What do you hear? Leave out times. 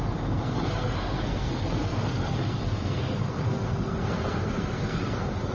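Steady low rumble of a car's engine and tyres heard from inside the cabin as it drives slowly.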